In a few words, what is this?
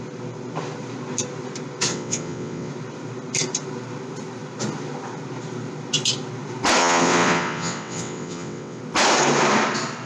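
gunshot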